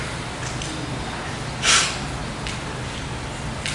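Short, sharp breath noise into a close microphone about two seconds in, with a smaller one near the end, over a steady low hum.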